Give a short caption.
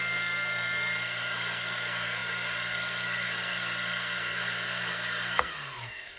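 Vintage Husqvarna Viking green-machine sewing machine running on its original 1.5-amp Husqvarna motor, foot pedal pressed all the way down. A click.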